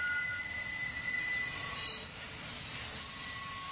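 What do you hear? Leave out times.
Double-stack container cars of a freight train rolling past, their steel wheels squealing in long, high, steady tones that shift pitch now and then, over the continuous low rumble of the cars on the rails.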